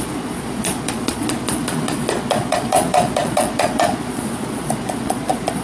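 An upturned sprinkles canister with a shaker top being tapped and shaken to get the sprinkles out: a quick run of sharp taps, about five a second, growing louder, then a softer run of taps near the end.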